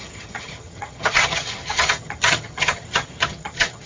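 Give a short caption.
Irregular mechanical clicks and ticks from an 1892 Chicago No. 1 typewriter as a sheet of paper is fed in and the platen is turned.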